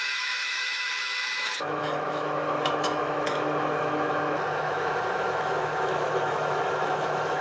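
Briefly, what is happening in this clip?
Drill press boring holes through a metal plate: the motor's steady whine and the bit cutting metal. It comes in several short stretches joined by abrupt cuts, each holding a slightly different pitch.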